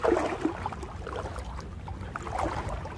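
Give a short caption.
People wading through thigh-deep muddy floodwater, the water sloshing and splashing irregularly with each stride.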